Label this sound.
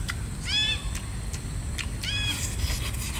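animal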